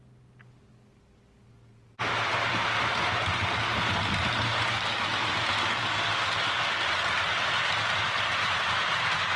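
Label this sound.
train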